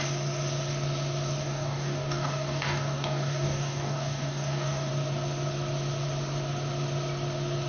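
Bacon, onion and garlic sizzling in a metal frying pan while a metal spoon stirs and scrapes through them, with a few sharp clicks of the spoon against the pan. A steady low hum runs underneath.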